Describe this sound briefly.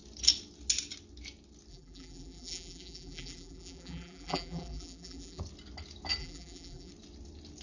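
Metal garlic press clicking as a garlic clove is squeezed.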